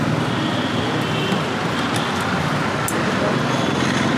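Steady roadside traffic noise, with two sharp clicks about a second apart near the middle.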